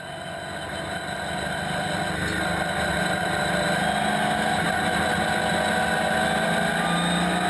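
Chevrolet Camaro race car's ZZ4 V8 engine running at a steady pitch, heard from inside the stripped cockpit, growing steadily louder throughout.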